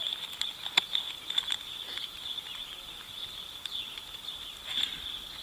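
Small items being handled and slid into a belt pouch: scattered light clicks and rustles, the sharpest about half a second in. A steady high-pitched whine runs behind them.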